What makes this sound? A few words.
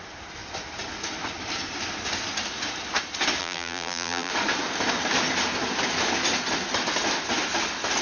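freight train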